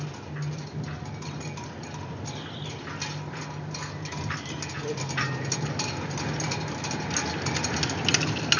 Rye Harbour, Icklesham, East Sussex, UK - Masts and sail cables blowing in the wind
This is the sound of sail cables clanging against masts at Rye Harbour. It was one of those super cold but bright, brisk days and the wind was up. You can hear little devices on the masts - clips and d-hooks etc. - being battered about, and some stuff on the floor being moved by the wind. It took me a while to find a nook where the wind wasn't going directly through my windshield and onto the mics but eventually I found a little place where I could lean in and somehow shelter the EDIROL R-09 from the worst of the gusts. It's still a windy recording, but then it was a windy day. I could have stood and listened for hours.
1 February 2015